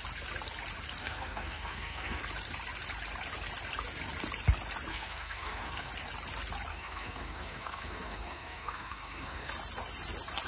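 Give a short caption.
A chorus of summer cicadas droning steadily and high-pitched.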